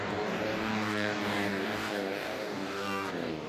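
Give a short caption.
Small racing motorcycles revving hard as they pass, several engines at once.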